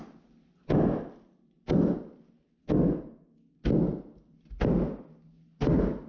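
Plastic air-pillow packing cushions burst one after another, about once a second. Each is a sharp pop followed by a brief rustle of plastic as the air rushes out.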